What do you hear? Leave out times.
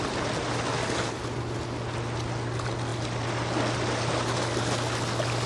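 A passing tanker's engine and machinery giving a steady low hum.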